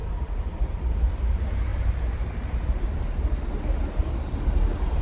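Steady low rumble of city street traffic with a bus going by close by.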